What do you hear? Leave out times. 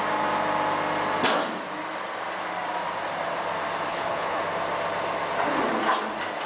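Terex reach stacker's diesel engine running steadily, its pitch rising and falling as the hydraulic boom is raised and retracted. Several sharp knocks are heard along the way.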